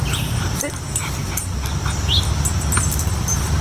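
A young German Shepherd puppy whimpering: a few short, high, rising whines.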